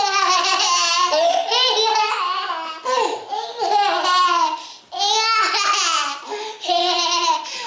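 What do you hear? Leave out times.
A toddler laughing hard in long, high-pitched peals.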